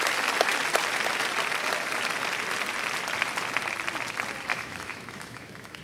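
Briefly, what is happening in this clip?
Theatre audience applauding steadily.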